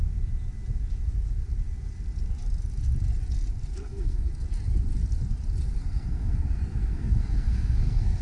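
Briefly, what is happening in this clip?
Road traffic, cars passing along a street over a steady low rumble.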